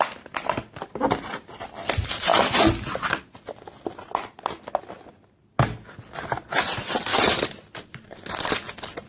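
Toy box packaging being torn open, tearing and crinkling in several spells, with a short break about five and a half seconds in.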